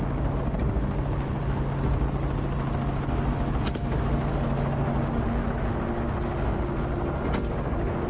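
Helicopter in flight, heard from aboard through the open door: a steady, loud drone of rotor and engine.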